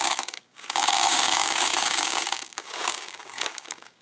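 Hard wax beads pouring from a foil bag into the metal inner pot of a wax warmer. The rattle breaks off briefly just under half a second in, pours again for about two seconds, then trails off into scattered clicks of single beads.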